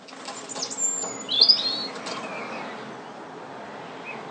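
A bird chirping faintly: a few short, high, sliding calls about one to two seconds in, over quiet room noise.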